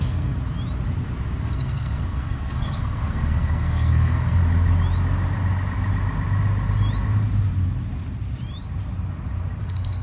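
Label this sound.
bird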